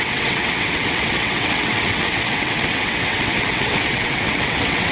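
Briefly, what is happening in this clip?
Twin jet engines of a MiG-29K at takeoff power with afterburners lit, heard from a camera mounted beneath the aircraft between the engines.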